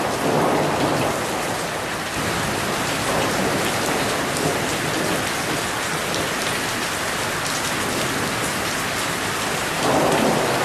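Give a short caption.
Steady rain falling on tree foliage, with four low rolling rumbles of thunder swelling up over it at intervals.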